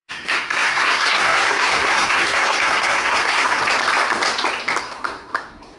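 An audience applauding, starting abruptly a little under half a second in after silence and dying away near the end. A single sharp knock comes just before the end.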